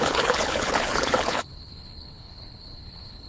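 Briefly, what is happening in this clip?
Water running and splashing down a small rocky waterfall, loud in two stretches.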